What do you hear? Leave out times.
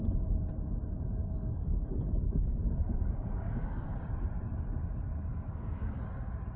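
Steady road rumble and engine hum heard from inside a moving car, the engine tone rising as it gathers speed.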